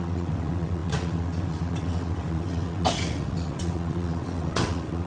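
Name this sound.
spatula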